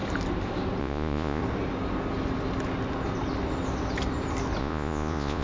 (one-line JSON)
{"title": "Berlin, Plänterwald, Spree - Saturday afternoon ambience", "date": "2017-05-06 16:40:00", "description": "place revisited. loading and shunting going on at the concrete factory and the power plant. mics placed near the surface of the water\n(SD702, S502ORTF)", "latitude": "52.49", "longitude": "13.49", "altitude": "23", "timezone": "Europe/Berlin"}